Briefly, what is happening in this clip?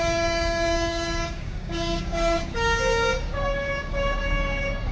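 Bus 'telolet' horn, a multi-tone air horn playing a tune of held notes that step up and down in pitch, with a low engine rumble underneath.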